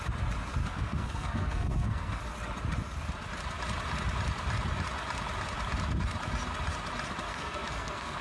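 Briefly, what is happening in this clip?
Wind buffeting the microphone in an irregular low rumble.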